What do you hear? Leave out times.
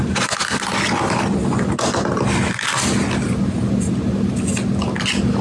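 Cardboard tablet packaging being handled: the lid and card inserts slide, scrape and rustle in irregular short bursts, over a steady low hum.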